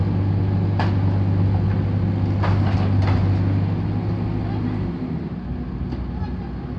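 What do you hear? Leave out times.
A skid-steer loader's engine running steadily under work, with scattered sharp knocks.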